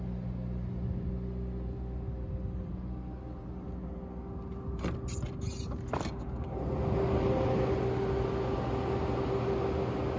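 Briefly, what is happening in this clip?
Diesel engine idling steadily.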